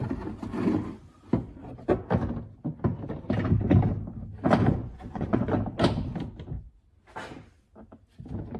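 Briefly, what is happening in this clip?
Irregular knocks, thumps and rattles of a carpet-covered liftgate trim cover being handled, fitted against the open tailgate and lined up with its clips.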